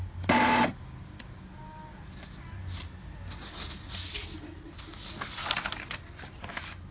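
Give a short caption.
Epson L3150 ink-tank printer working through a power cleaning cycle, flushing ink through the print head to clear clogged nozzles: mechanical whirring and clicking from its carriage and ink-pump mechanism.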